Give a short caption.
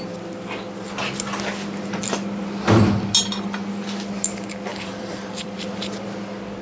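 Metal clinks and knocks as an aluminium engine casing, a washer and a spanner are handled and set on a milling machine's steel table.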